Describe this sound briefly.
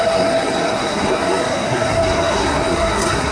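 Trenitalia Intercity passenger coaches rolling past on the station track: a steady rumble of wheels on rail with a constant whine held over it.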